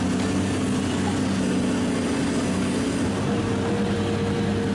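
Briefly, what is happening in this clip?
Demolition excavator's diesel engine running steadily, with crunching and cracking of broken timber and masonry as the grab works the rubble.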